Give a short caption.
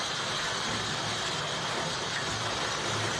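Tractor-drawn Kivi-Pekka stone picker at work in a stony field: a dense mechanical clatter and rattle of stones being raked into the machine, over the tractor engine.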